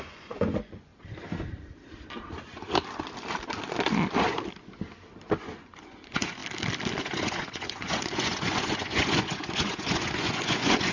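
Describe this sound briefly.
Cardboard packaging being slid and handled, with scattered scrapes and knocks.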